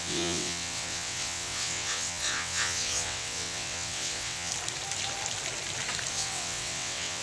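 Sliced potatoes frying in oil in a pan: a steady, faint sizzle with many small crackles.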